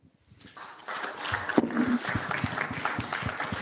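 Audience applauding, the clapping building up about a second in and then holding steady.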